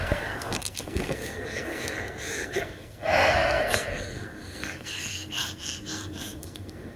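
A baby's breathy huffs close to the microphone: a louder one at the start and a stronger one about halfway, then softer short puffs.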